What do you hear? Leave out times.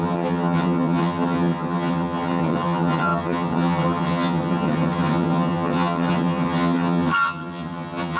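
Rail vehicle running along the track with a steady hum and light clicks.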